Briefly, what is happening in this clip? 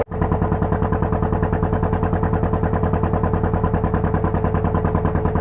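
Fishing boat's engine running steadily with an even, rapid pulse, heard loud from on board.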